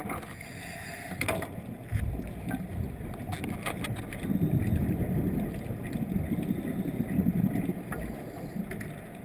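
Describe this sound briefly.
Underwater recording of a diver's breathing.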